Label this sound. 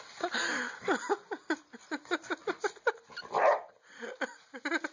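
dog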